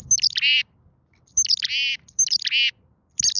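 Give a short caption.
Carolina chickadee calling.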